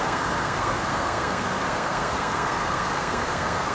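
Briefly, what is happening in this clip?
Steady, loud hiss with a few faint constant tones in it, unchanging throughout.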